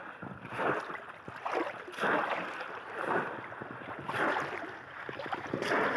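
Shallow river water splashing hard and repeatedly, about once a second, as a bamboo polo basket trap is plunged down into it and the man wading with it churns the water.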